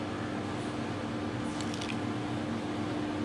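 Steady motor hum, like a kitchen fan running, with a few light clicks about one and a half seconds in.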